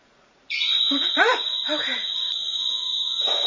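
A house burglar alarm goes off suddenly about half a second in, sounding one loud, steady, high-pitched tone, with a voice crying out over it.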